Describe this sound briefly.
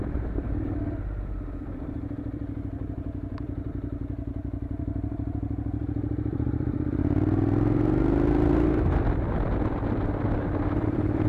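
Honda NC700's 670 cc parallel-twin engine running under way on a gravel track, its pitch rising and falling with the throttle and climbing sharply several times as the bike accelerates. Tyres and chassis clatter and knock over the loose stones.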